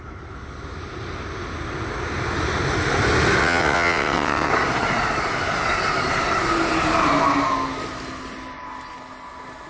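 Amtrak Keystone push-pull train passing at close to 100 mph, a cab car leading and an electric locomotive pushing at the rear: a rush of wheel and air noise builds to a peak about three and a half seconds in. A second swell follows as the locomotive goes by, with a whine that drops in pitch, then the sound fades as the train recedes.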